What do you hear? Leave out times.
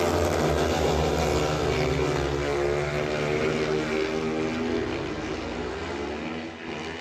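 A pack of four speedway motorcycles' single-cylinder engines running hard through a bend, their pitch rising and falling with the throttle.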